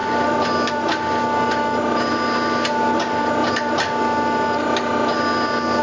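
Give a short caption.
Hydraulic forging press running with a steady motor-and-pump whine and irregular clicks while it squeezes a forge-welding-hot billet between its dies.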